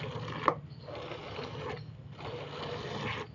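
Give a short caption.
Hand-milking.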